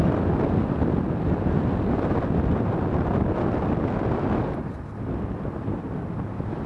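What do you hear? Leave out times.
Wind rushing over the microphone of a moving motor scooter, over the steady low hum of its small engine and tyres on the road.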